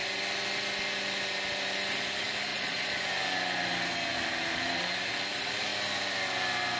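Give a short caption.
Angle grinder with a thin cut-off wheel cutting through the old steel of an axe head held in a vise: a steady motor whine whose pitch wavers as the wheel bites.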